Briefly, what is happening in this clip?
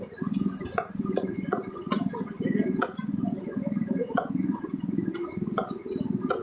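Meat cleaver chopping a roast duck on a thick round wooden chopping block.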